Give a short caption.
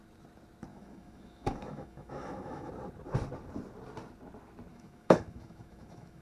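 A cardboard shipping box being handled and opened: a few knocks and bumps with scraping and rustling of cardboard.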